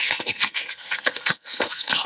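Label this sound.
plastic wrap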